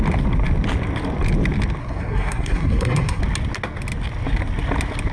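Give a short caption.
Mountain bike descending dirt singletrack: wind buffeting the microphone and tyres rolling over the dirt, with frequent clicks and rattles from the bike over bumps and roots.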